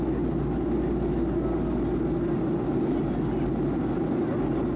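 Boeing 737-400 cabin noise in flight: the steady drone of engines and rushing air, with no change in level.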